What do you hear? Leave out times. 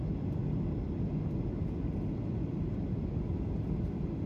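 Airliner cabin noise on approach: a steady rumble of jet engines and rushing air.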